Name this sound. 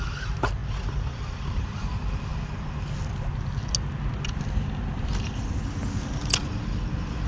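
wind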